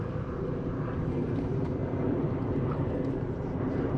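Jet airliner's engines, a steady deep rumble.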